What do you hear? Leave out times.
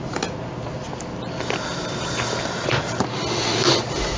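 A handful of light taps and clicks.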